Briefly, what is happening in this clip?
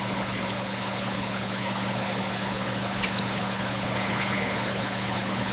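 A small metal lathe's electric motor running steadily, a constant hum with a whir over it. The dial indicator reading changes as the lathe runs.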